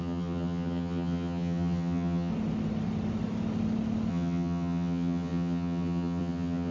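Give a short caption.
Bus engine drone and road rumble heard from inside the front of a moving coach at highway speed.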